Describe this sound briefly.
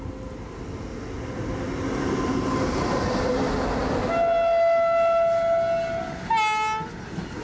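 WAG-9 electric locomotive hauling a BCNA freight train: a long, lower-pitched horn blast.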